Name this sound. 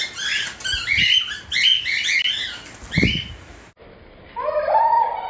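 cockatiel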